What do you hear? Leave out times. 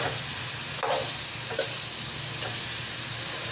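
Chopped gourd and masala sizzling in a steel kadhai as a spoon stirs them, the spoon scraping and clinking against the pan several times.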